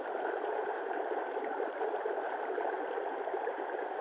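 Mountain stream rushing and gurgling as white water tumbles over rocks, heard up close: a strong, steady rush of water.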